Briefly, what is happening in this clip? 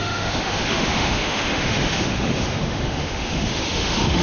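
Sea surf breaking and washing through shallow water at the shoreline, a steady rushing wash that swells and eases as the waves come in.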